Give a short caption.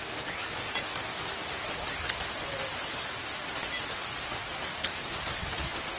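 Steady outdoor background hiss with scattered faint clicks and ticks.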